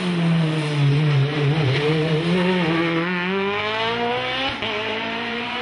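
Sports prototype race car's engine at a hill climb. It drops in pitch as the car slows into a bend, then climbs as it accelerates out, with a gear change about four and a half seconds in.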